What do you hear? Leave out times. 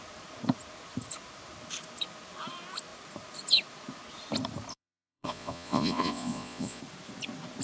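Close, wet chewing and lip-smacking clicks of a young macaque eating a piece of corn, with several high, thin rising-and-falling chirps above them.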